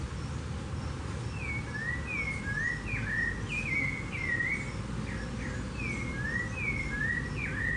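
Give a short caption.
Rufous-bellied thrush singing.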